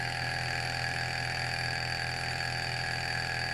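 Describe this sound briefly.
Sunnytech model Stirling (hot-air) engine, fired by an alcohol lamp, running steadily at speed, a continuous mechanical running sound with a few constant tones.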